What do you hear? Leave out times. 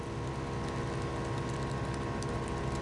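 Kitchen exhaust fan running loudly, a steady whirring wind noise with a constant hum.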